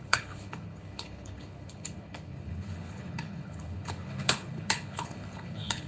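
A hand mixing thick rice-flour and curd batter with chopped vegetables in a glass bowl, with scattered light clicks against the glass.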